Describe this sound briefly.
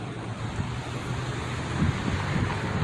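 Road traffic.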